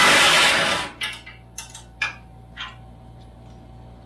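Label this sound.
power tool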